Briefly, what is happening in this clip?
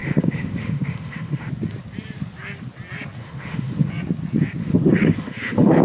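A flock of geese honking on the water, with many short calls in quick succession. Wind buffets the microphone throughout.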